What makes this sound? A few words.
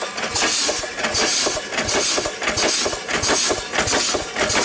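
steam engine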